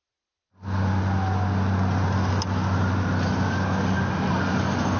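City road traffic: cars passing with a steady low engine hum. It cuts in abruptly about a second in, after a moment of silence.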